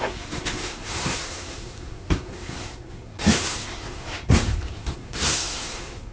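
Handling and movement noise around a cardboard box: a few light knocks, one heavy thud about four and a half seconds in, then a soft rustle.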